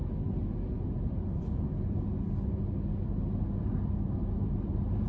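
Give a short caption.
Steady road and engine rumble heard inside the cabin of a car cruising at highway speed, with a constant low hum and no changes.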